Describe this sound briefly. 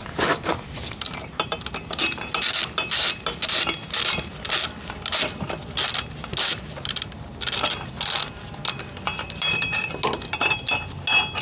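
Ratchet wrench clicking in repeated runs of quick strokes, with sharp metallic clinks of tools and metal parts in between.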